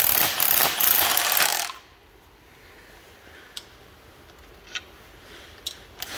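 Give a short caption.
Ratchet wrench backing nuts off the studs of an engine cover: scattered clicks.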